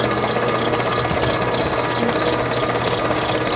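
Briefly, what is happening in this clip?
Electric traction hoists of a suspended swing stage running steadily, a continuous mechanical hum as the platform climbs the building.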